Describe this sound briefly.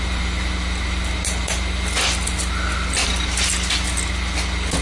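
Scattered light clicks and ticks of a steel needle holder and thin stainless wire as the wire is twisted into a loop by hand, over a steady low hum.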